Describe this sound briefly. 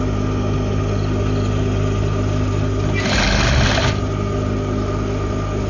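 Sewing machine running steadily, stitching a long basting seam that tacks the overlay panel to the front of a garment.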